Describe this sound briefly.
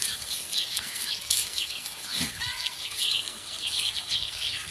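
Rajanpuri goats grazing, with a few short bleats, over a steady chatter of high-pitched bird chirps.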